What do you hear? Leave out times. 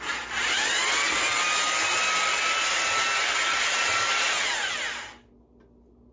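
Electric drill spinning a cylinder hone with 200-grit stones inside the oiled bore of an outboard engine block.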